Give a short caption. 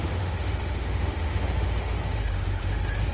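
Two car doors thump shut.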